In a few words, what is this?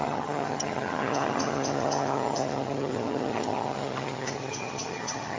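propeller plane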